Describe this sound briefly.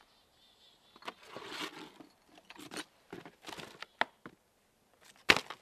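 Wood and scrap debris knocking and clattering as it is pulled out from under a cabin floor and tossed aside.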